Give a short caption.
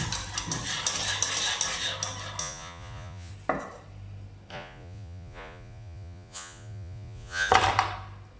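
Wire whisk stirring and scraping around a saucepan of milk and cornstarch cream, in stretches of rapid whisking with a few sharp knocks of metal against the pan in between.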